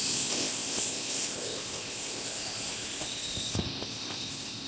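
Steady high-pitched hiss that sets in suddenly just at the start, with a couple of faint clicks near the middle.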